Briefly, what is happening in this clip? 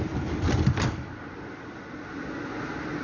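Barcelona Metro Serie 4000 train standing at a platform with the steady hum and tones of its onboard electrical equipment.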